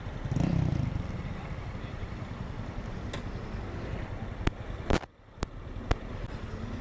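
Honda Fan 160 single-cylinder motorcycle engine running on the move under steady wind noise on a helmet microphone. A few sharp clicks come about four and a half to five and a half seconds in, with the sound briefly dropping out between them.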